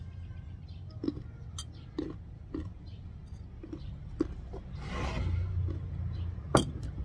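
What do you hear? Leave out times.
Kitchen knife slicing a young green mango and knocking on a wooden cutting board.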